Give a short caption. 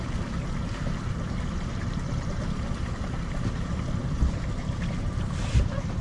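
Boat motor running steadily at trolling speed, with scattered short knocks and a few low thumps.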